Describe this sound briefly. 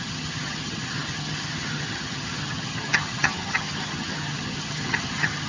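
Diesel-electric locomotive engine idling with a steady low rumble, heard from the trackside.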